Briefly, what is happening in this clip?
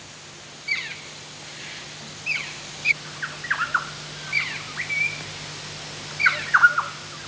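Birds calling in jungle, with short chirps and falling whistles.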